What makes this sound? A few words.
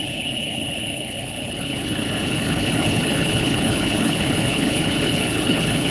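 diesel locomotive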